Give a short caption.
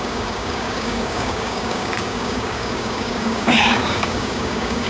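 Honey bees buzzing as a steady hum around an opened hive, stirred up and flying after being disturbed.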